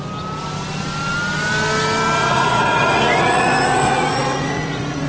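Electric brushless motor and propeller of an FMS PA-18 Super Cub 1700mm RC plane in flight, running on 4S power: a steady whining buzz that swells to its loudest about halfway through as the plane passes, then drops in pitch near the end.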